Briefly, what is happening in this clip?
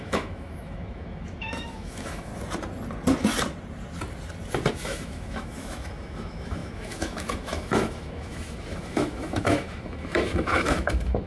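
A cat meowing now and then over handling noise: sharp taps, clicks and rustles of a cardboard box being opened and a plastic toy being set out.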